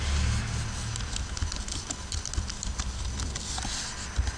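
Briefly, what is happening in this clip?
Typing on a computer keyboard.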